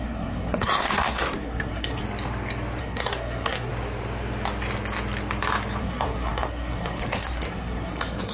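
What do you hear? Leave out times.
Long-haired dachshund eating from a stainless-steel dog bowl: irregular crunching chews and small clicks against the metal.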